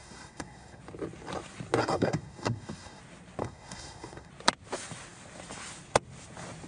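Plastic power-window switch panel being pressed back into a Toyota Corolla's door armrest trim: rustling and handling of the plastic, then two sharp snaps about a second and a half apart as its clips seat.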